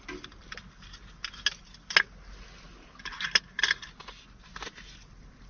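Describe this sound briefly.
Camping gear being handled.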